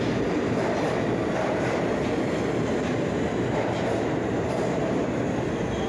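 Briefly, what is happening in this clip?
New York City subway train running along the platform: a loud, steady rumble of steel wheels on the rails.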